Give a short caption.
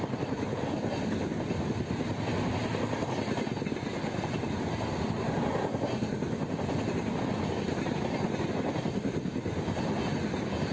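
Gandhidham Humsafar Express passenger train passing at speed.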